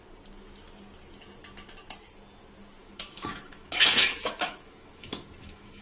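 An aluminium pan and a metal tea strainer knocking and clattering: a few quick light taps about halfway through, then a louder clatter of metal on metal as the pan and strainer are set down on the steel stove top.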